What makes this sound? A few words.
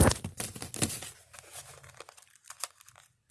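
paper packaging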